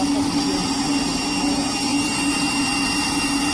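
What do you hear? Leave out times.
Spray dryer running steadily: a constant hum with several thin, high whining tones held above it.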